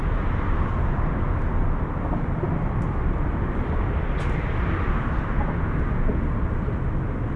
a sidewalk just below the driving surface of the Autobahn allows pedestrians to cross the river Hunte. The sound of passing-by cars at high speed dominates the soundscape.
(Sony PCM D50, Primo EM172)